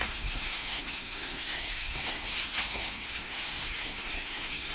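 Cows cropping and chewing green fodder, heard as faint irregular crunches and tearing clicks, over a steady high-pitched insect drone.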